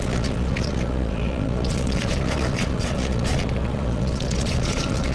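A knife slicing down along the breastbone of a roast chicken, giving a string of small wet crackles and squishes as the blade cuts through charred skin and juicy meat, over a low steady hum.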